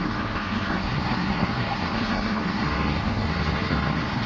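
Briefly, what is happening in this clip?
A heavy motor vehicle's engine idling steadily, a low rumble with a hum.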